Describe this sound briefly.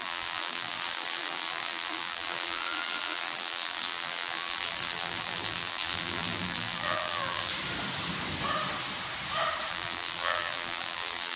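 Steady rain falling on a street and pavement, an even hiss throughout.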